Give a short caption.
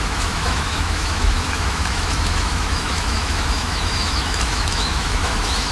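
Nature ambience: a steady hiss like falling rain, with runs of short, high, repeated chirps from an insect or bird that come and go throughout.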